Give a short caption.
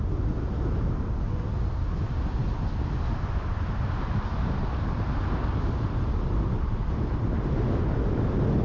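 Steady noise of a car on the move: tyre and road rumble with wind, some of it on the microphone.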